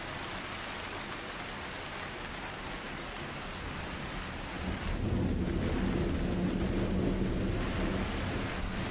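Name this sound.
thunderstorm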